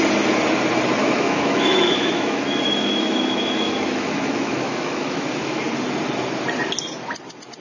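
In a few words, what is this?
traffic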